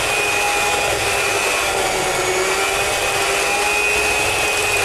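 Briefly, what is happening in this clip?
Electric hand mixer running steadily, its beaters whipping thick urad dal batter in a steel bowl to make it fluffy; the motor's whine wavers slightly in pitch as the beaters work through the batter.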